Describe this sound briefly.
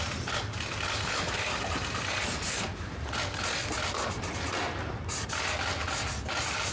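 A pen writing on paper.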